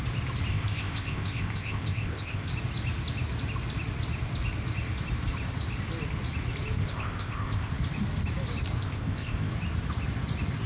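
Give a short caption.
Steady low rumble of wind on the microphone.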